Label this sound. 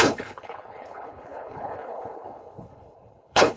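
pistol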